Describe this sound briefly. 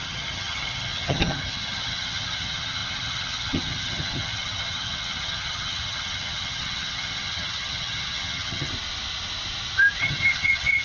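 Garden hose nozzle spraying a steady stream of water onto a lawn, a continuous hiss.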